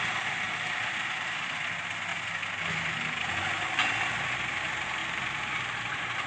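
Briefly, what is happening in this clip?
Diesel engines of a Massey Ferguson tractor pulling a tine cultivator and a Caterpillar motor grader, running steadily under load.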